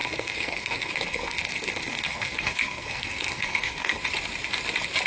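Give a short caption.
Underwater ambience picked up by a camera resting on the seabed: a steady crackle of many small clicks, with a faint steady tone underneath.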